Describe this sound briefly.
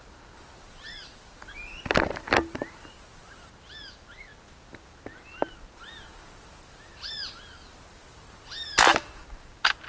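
Four shots from 6.35 mm (.25 calibre) PCP air rifles.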